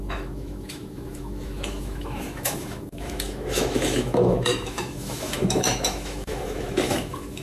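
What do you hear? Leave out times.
Porcelain bowls and chopsticks clinking and knocking at the table during a meal, irregular sharp clicks, with short stretches of slurping noodles and broth.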